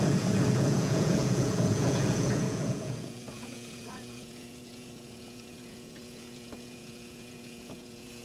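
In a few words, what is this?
boiler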